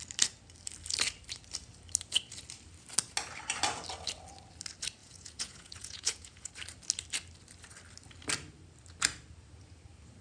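Clear slime being squeezed with the fingers and pulled out of a plastic shell-shaped container: irregular sticky clicks and pops, thickest around three and a half seconds in.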